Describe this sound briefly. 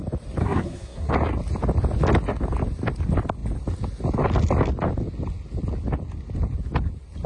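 Storm-force wind gusting over the microphone: loud, rumbling buffeting that swells and eases from gust to gust.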